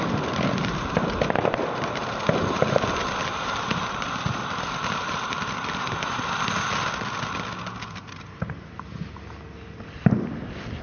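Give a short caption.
Ground firework fountain burning: a steady hiss of spraying sparks with scattered crackles and pops.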